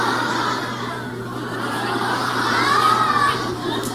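Many children's voices at once: a young audience shouting and chattering together in a crowd-like babble, loudest about three seconds in.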